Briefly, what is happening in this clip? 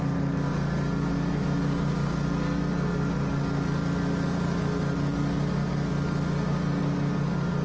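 Commercial lawn mower's engine running steadily at working speed with the blades cutting grass.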